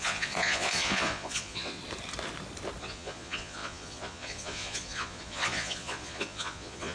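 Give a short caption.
Close-up eating sounds of boiled lobster: chewing and mouth sounds.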